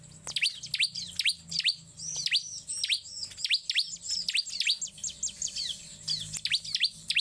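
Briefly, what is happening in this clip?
Bar-winged prinia (ciblek) calling: rapid series of high chirps that sweep downward.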